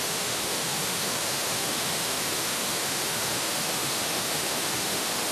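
Waterfall's steady rush of falling water: an even hiss with no breaks or changes.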